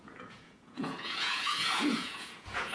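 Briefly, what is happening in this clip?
A man sniffing and snorting through a bleeding nose: one long noisy sniff.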